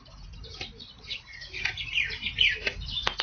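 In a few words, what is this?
birds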